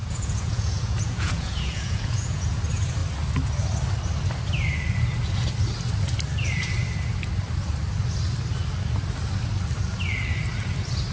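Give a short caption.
Outdoor ambience.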